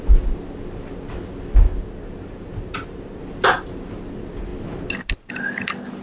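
A quiet room with a few faint, scattered clicks and light knocks, like small objects being handled on a table.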